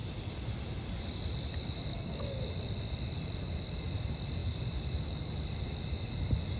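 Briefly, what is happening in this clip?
A cricket's continuous high trill, one unbroken pitch, over a low background rumble.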